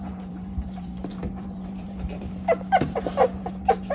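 Two-week-old puppies whimpering: after a quiet stretch, a quick run of short, high squeaks that rise and fall in pitch, starting about two and a half seconds in. A steady low hum runs underneath.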